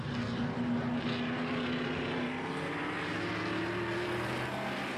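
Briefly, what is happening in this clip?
Pack of street stock race cars' engines running hard around an oval, the pitch rising and falling continuously as the cars accelerate, lift and pass. Loud and steady throughout.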